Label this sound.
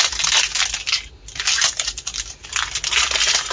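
booster pack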